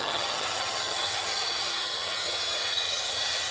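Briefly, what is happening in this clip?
Makita SP6000K plunge track saw making trimming cuts along the edge of a plywood board, with its dust extractor running.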